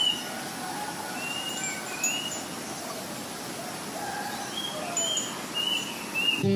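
Outdoor ambience with several birds chirping: short calls, some rising, over a steady background hiss. Near the end an acoustic guitar chord is strummed and rings on.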